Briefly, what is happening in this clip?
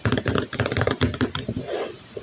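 Keycapped mechanical keyboard switches in a 3D-printed switch tester being pressed in a rapid run of clicks and clacks.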